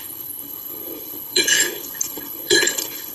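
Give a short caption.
Two metal forks tossing a grated beetroot salad on a plate.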